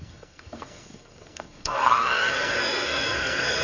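Electric hand mixer switched on a little under halfway through, its motor whine rising as it comes up to speed and then running steadily, its beaters mixing cake mix, butter and egg in a plastic bowl.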